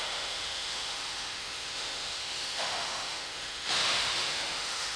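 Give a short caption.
Radio-controlled off-road buggies running on a dirt track, giving a steady high hiss.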